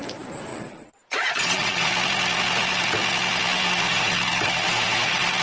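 Small bricks clicking as they are set into a toy trailer by hand, then, after a brief break, small DC motors running steadily with a low hum and a high whine.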